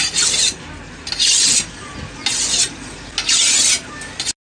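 Hand-forged katana blade being sharpened on a wet whetstone: a hissing scrape with each stroke of the steel across the stone, about one stroke a second.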